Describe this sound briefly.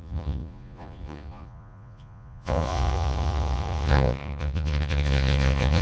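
Outboard motor of a small speedboat: a few light knocks.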